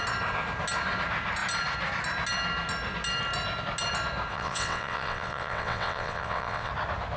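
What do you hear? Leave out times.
Steam-hauled passenger train running past and away.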